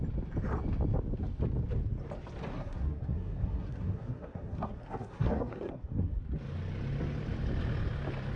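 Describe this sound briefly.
Toyota Hilux towing a camper trailer up a rocky track.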